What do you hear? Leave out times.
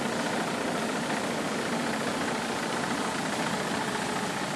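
CEI ECL slitter rewinder running steadily at production speed, the booklet-label web travelling over its rollers with an even mechanical whir.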